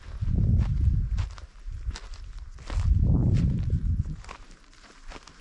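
Footsteps on dry dirt and grass, a string of short crunches. Two longer low rumbles, each about a second and a half, are the loudest sounds: the first near the start, the second around the middle.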